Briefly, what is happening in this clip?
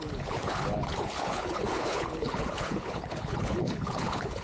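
Water rushing and splashing against the pram bow of a small SCAMP sailboat moving under sail, a dense, uneven hiss full of small splashes.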